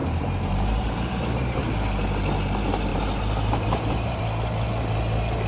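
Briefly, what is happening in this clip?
Komatsu bulldozer's diesel engine running steadily under load as it pushes stone fill.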